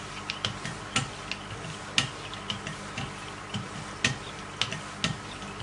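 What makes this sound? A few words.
knife sharpener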